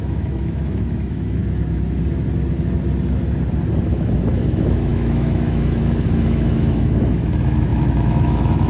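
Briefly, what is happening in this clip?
Vehicle engine running loud and steady, revving up several times.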